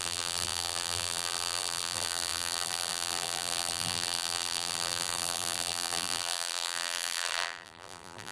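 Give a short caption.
Electric hand drill running at a steady speed as it bores a screw hole into a wooden pedal.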